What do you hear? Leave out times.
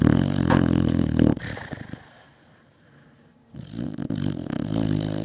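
Beagle snoring loudly in deep sleep.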